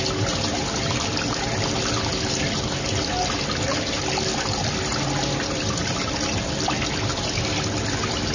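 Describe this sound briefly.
Water pouring steadily from a water tank's drain pipe and splashing onto a concrete floor as the tank empties through its opened bottom valve.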